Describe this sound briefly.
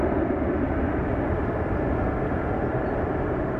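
Airbus A220-300's Pratt & Whitney PW1500G geared turbofan engines at takeoff thrust through the takeoff roll and lift-off: a steady, loud jet roar.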